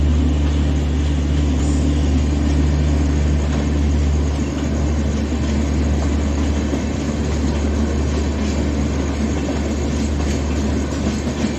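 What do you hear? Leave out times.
Electric passenger train rolling past at a steady pace: a continuous low rumble of coach wheels on the rails with a steady low hum, easing slightly in the last part.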